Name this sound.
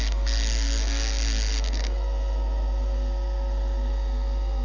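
mains hum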